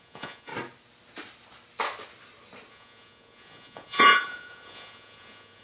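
Metal clinks and knocks at a workbench, several small ones and then one louder clank about four seconds in that rings briefly, as steel is handled before a bend test.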